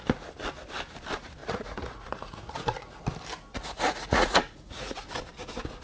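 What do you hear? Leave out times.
Cloth rag wiping and rubbing a thin polycarbonate RC buggy body shell, with irregular light clicks and knocks as the shell is turned and flexed in the hands.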